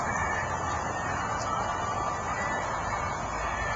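Steady low background rumble with a faint hiss and no distinct events.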